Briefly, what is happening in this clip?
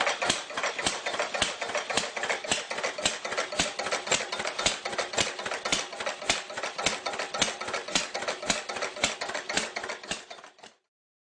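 Hugon gas engine running.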